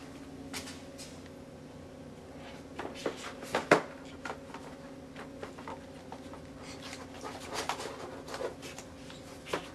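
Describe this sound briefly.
A cat playing with a rubber flip-flop on a doormat: scattered scuffs, clicks and knocks as it paws and bites the sandal.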